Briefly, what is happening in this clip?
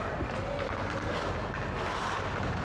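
Ice hockey skates scraping and carving on the ice, with scattered short clicks from stick and puck, over a murmur of voices in the rink.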